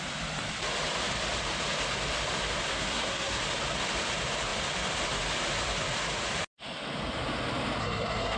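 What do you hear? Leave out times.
Small waterfall pouring over a rock ledge into a pool.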